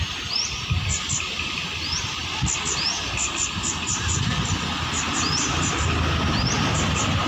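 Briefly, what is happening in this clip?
Small birds chirping: many short, rising chirps, sometimes in quick runs.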